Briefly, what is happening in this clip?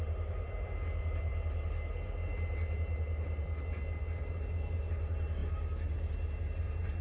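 Norfolk Southern diesel switching locomotives running, a continuous heavy low engine rumble with a steady high whine.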